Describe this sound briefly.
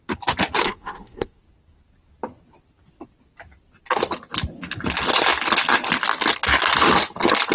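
Foil wrappers of 2020 Topps Stadium Club baseball card packs being torn open and crinkled by hand, in three bouts of crackling with silent gaps between.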